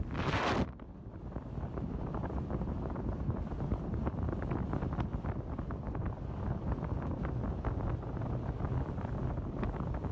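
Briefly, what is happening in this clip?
Wind buffeting a phone microphone held out of the window of a moving car: a steady, heavy rushing.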